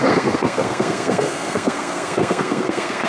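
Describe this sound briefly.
Liebherr crawler excavators working brick demolition rubble: bricks and debris clatter and knock as the buckets dig and drop them, over the machines' running.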